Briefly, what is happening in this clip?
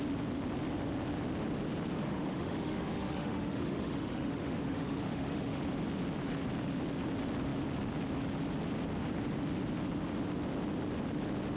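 Kawasaki Z1000 R's inline-four engine running at high motorway speed, with heavy wind rush on the microphone.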